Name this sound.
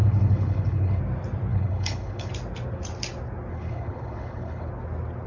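air rifle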